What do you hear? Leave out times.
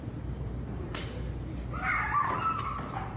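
Ping-pong ball clicking against the hard tile floor a few times.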